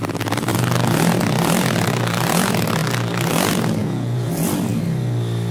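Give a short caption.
TVS Apache RTR 200 4V's single-cylinder engine running and being revved, its exhaust note rising and falling in pitch several times.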